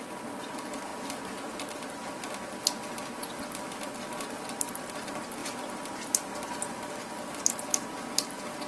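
A thin stream from a kitchen faucet running into a stainless steel sink while two kittens drink from it. It makes a steady hiss, with sharp ticks now and then and a small cluster of them near the end.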